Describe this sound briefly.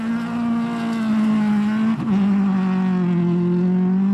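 Rally cars on a gravel stage, engines revving hard and dropping back through gear changes as they pass, one of them a Volvo 940 saloon sliding through a corner. The sound jumps abruptly several times between separate passes.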